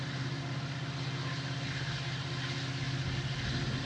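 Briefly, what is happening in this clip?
Diesel locomotive engines of a Union Pacific freight train running at a steady, unchanging pitch.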